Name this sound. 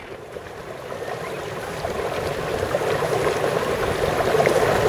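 running water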